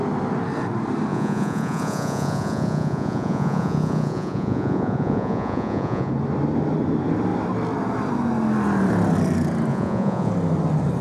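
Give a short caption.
Several BriSCA F1 stock cars racing, their engines loud and overlapping. The engine pitch falls again and again as cars go past.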